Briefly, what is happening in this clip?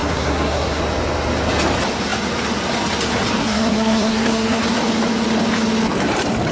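Shredding machine running, with a dense, steady rattle and crackle.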